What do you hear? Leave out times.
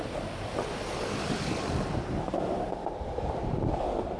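Skateboard wheels rolling over city pavement: a steady rumble with scattered small clicks from joints and cracks in the surface, and wind on the microphone.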